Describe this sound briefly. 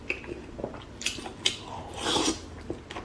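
Close-miked mukbang eating sounds: fatty braised pork belly being bitten and chewed, in short irregular mouth clicks and smacks.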